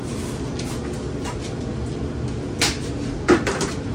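Two sharp knocks about three seconds in, under a second apart, the second louder, as the emptied plastic dough bucket is put down at the kitchen counter. A low steady hum runs underneath.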